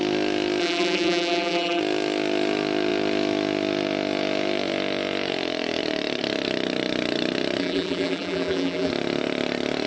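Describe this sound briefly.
Small garden tractor engine running steadily.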